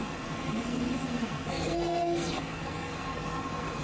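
Funsun DTF printer printing a head-test (nozzle check) pattern: the printhead carriage motor whines up and down in pitch as the head sweeps across the film, loudest about two seconds in, over the printer's steady hum.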